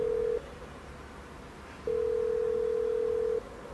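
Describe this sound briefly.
Telephone ringback tone heard through a mobile phone.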